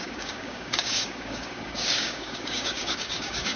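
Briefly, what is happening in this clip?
A thin hand-held blade scraping and cutting through a thermocol (polystyrene foam) sheet in repeated short strokes, a scratchy rasping with a few louder strokes.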